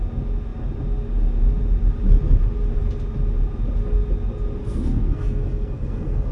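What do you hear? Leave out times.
Electric train running on the line.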